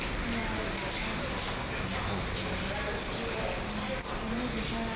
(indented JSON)
{
  "title": "Zhubei Station, Taiwan - Station hall",
  "date": "2013-09-24 19:41:00",
  "description": "The new station hall, Zoom H4n+ Soundman OKM II",
  "latitude": "24.84",
  "longitude": "121.01",
  "altitude": "28",
  "timezone": "Asia/Taipei"
}